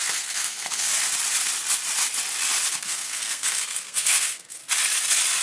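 Aluminium foil crinkling and crumpling as hands fold and press it closed around a parcel of pork ribs. The rustling runs almost unbroken, with two short pauses, one at the very start and one just before four and a half seconds in.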